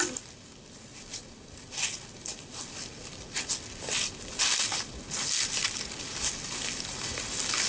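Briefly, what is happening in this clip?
Irregular crackling and rustling of footsteps through dry leaf litter and forest undergrowth.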